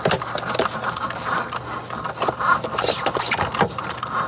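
Cricut Joy cutting machine cutting, with a faint wavering motor whine as the blade carriage moves. Over it come several sharp clicks and scrapes of card being handled, the loudest about a third of a second in and a cluster near the end.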